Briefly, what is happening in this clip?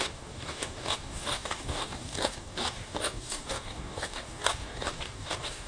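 A man chewing and biting into fried dal puri and curried mutton, with many irregular sharp crunches and clicks from the mouth.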